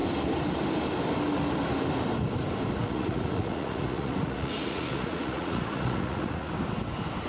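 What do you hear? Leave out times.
Roslagsbanan X10p electric multiple unit passing over a level crossing.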